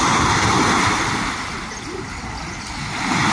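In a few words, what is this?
lake waves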